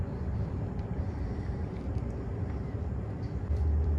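A steady low hum with a few faint, light ticks; the hum gets louder near the end.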